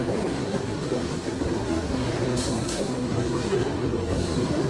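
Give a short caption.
Freight cars rolling past on curved track: a steady rumble of steel wheels on rail, with brief high squeals from the wheels at several moments.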